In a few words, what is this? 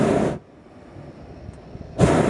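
balloon burner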